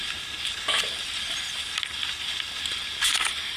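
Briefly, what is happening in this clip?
Steady wet pattering hiss with irregular clicks, knocks and squelches from footsteps in wet mud and straw.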